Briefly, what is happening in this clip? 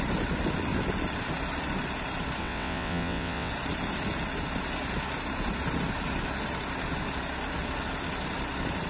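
Wheat thresher driven by an Eicher 380 tractor, running steadily as wheat sheaves are fed into it: a continuous loud mechanical din of engine and spinning threshing drum.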